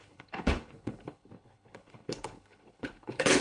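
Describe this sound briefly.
Handling sounds from a packet of dried spaghetti and a plastic tub: scattered clicks, knocks and light rustling.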